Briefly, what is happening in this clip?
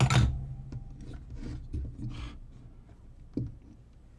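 Clinks and knocks from handling the LED bulb with its metal heatsink on a hard bench.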